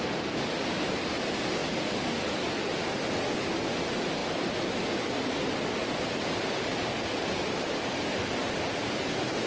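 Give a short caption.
Steady rush of a waterfall and a fast gorge stream, with the water running high.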